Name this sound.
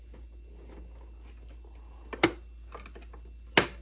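plastic tabs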